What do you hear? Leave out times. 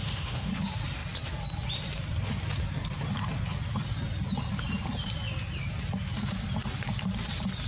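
Scattered rustling and tapping in dry leaf litter, with short high chirps that slide in pitch, over a steady low rumble.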